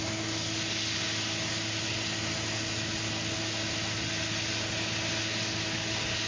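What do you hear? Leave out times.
Truck-mounted water-well drilling rig running steadily, its engine hum under a continuous hiss of muddy water spraying out around the drill pipe at the wellhead.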